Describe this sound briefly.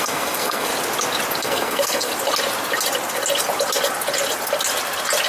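Clear grain spirit (Korn) poured from a glass bottle into a glass jar of dandelion blossoms.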